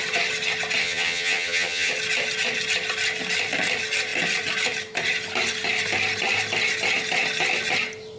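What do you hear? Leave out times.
A small metal whisk beats rapidly against the inside of a glass bowl, clinking and scraping as yeast is dissolved in warm water.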